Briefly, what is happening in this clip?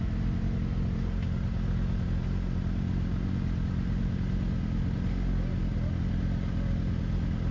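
A vehicle engine running steadily at an even pitch, with no revving.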